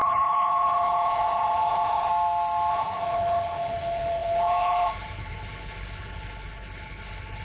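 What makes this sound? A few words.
steam whistle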